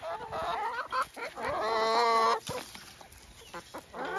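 A flock of chickens clucking and calling: a run of short clucks, then a long drawn-out call about two seconds in and another starting near the end.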